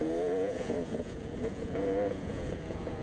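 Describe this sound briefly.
Off-road motorcycle engine running under load while being ridden, its pitch climbing and falling repeatedly as the throttle is opened and eased.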